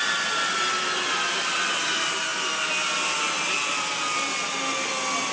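Sukhoi Su-35 jet engines spooling down after shutdown: several high whines sliding slowly lower in pitch over a steady rushing hiss.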